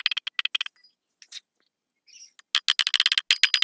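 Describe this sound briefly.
Rapid light tapping of a mallet on a socket used as a driver, seating the inner wheel-bearing grease seal into a truck's front hub.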